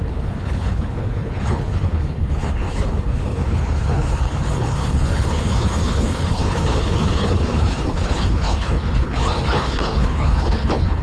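Electric motor and drivetrain whine of a Traxxas Maxx RC monster truck on a 6S battery, rising and falling in pitch as it speeds up and slows across the grass. Heavy wind rumble on the microphone lies under it.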